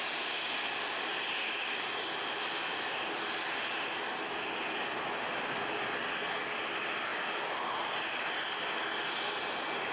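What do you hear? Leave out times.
Boeing 737-8-200 MAX jet with CFM LEAP-1B turbofan engines running steadily as it manoeuvres on the runway: an even engine noise with a faint underlying whine.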